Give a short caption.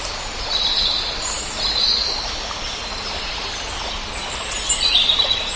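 Canaries and Gouldian finches giving many short, high chirps and calls scattered throughout, over a steady background hiss.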